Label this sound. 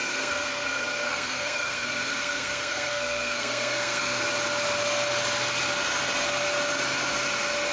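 vacuum cleaner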